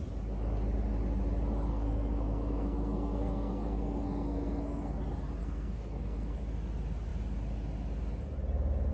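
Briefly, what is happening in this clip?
Airliner cabin noise as an Airbus A330 taxis.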